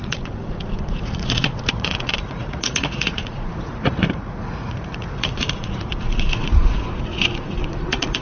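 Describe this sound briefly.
Pliers gripping and working the remains of drilled-out peel-back rivets out of a motorhome's locker door skin: irregular metallic clicks and scraping as the rivets resist being pulled.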